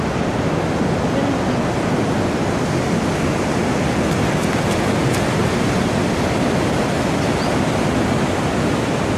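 Steady rushing noise of wind and sea water washing at the shore, even in level throughout, with a few faint clicks about halfway through.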